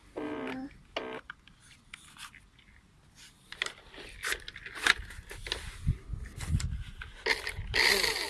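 Plastic body of a remote-control toy car being handled and turned over in the hands: scattered light clicks, taps and scrapes, with a louder rustling burst near the end.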